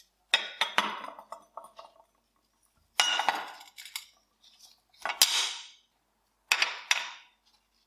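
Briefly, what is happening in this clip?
Small steel parts of an old nail gun clinking, scraping and clanking as they are handled and taken apart, in short separate bursts with silent gaps.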